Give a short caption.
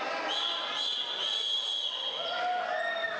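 Dodgeballs being thrown and bouncing on a hard floor in a large echoing hall, with players and onlookers shouting and calling over it throughout, several long calls among them.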